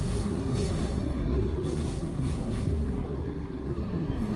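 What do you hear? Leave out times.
Railway passenger coach rolling over the track, heard from inside the coach: a steady low rumble with a faint constant hum.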